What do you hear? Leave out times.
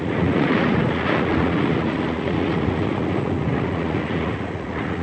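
Stromboli's summit crater erupting.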